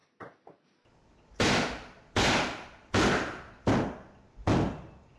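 Six loud bangs at a steady pace, about one every three-quarters of a second, each trailing off briefly, starting about one and a half seconds in.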